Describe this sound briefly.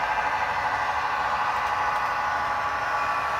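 Model train running along the track, its small electric motor and gearing whining steadily with a faint running rumble.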